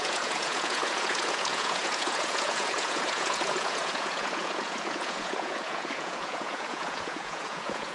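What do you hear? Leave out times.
Mountain stream rushing through a rocky gorge.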